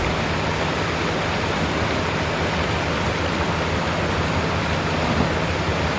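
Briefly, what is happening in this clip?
Steady outdoor rushing noise, like wind or churning water, with a low hum underneath.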